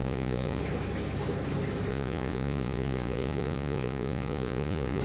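Steady low hum of aquarium pumps and filters, with water bubbling and running.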